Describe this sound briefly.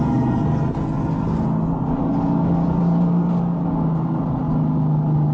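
A steady, engine-like drone holding a nearly even pitch with only slight rises and falls. It is the simulated engine sound played by the electric go-karts.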